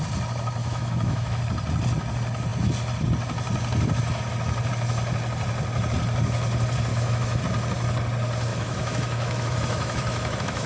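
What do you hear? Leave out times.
Tracked rice combine harvester's engine running steadily as the machine travels along a dirt track.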